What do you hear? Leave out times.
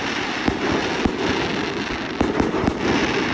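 Aerial fireworks display: a quick run of sharp bangs as shots launch and burst, over a steady crackling hiss.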